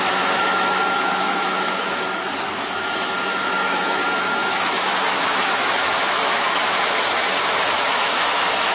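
Kubota ARN460 combine harvester working close by. Its diesel engine and cutting and threshing machinery run with a loud, steady drone and a thin high whine on top as it cuts lodged rice.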